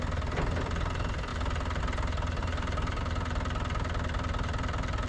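Mahindra tractor's diesel engine idling steadily.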